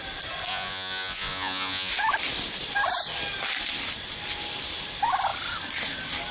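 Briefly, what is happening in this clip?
Domestic turkeys calling faintly.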